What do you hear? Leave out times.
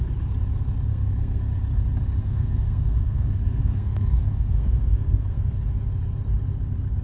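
Car driving along a road, heard from inside the cabin: a steady low rumble of engine and tyres.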